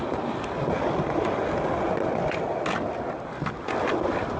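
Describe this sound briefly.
Skateboard wheels rolling over concrete, with repeated sharp clacks as the tail pops and the board lands or slaps the ground during tricks.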